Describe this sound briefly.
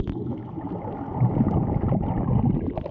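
Muffled water gurgling and sloshing around a GoPro camera held in the sea, heavy in the low end, with scattered sharp clicks.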